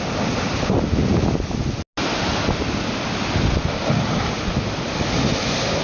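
Storm surf breaking and churning against a concrete sea wall, with strong wind buffeting the microphone. The sound cuts out briefly about one and a half seconds in.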